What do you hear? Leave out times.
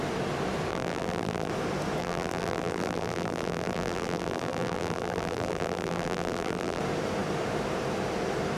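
Steady ventilation and machinery hum in a large industrial hall: an even rush of noise with a few constant low hum tones.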